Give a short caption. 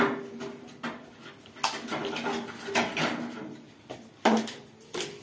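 Sharp plastic clicks and knocks as hands work the battery box of a gas instant geyser, opening its cover to get at the cells. There are five or so separate clicks.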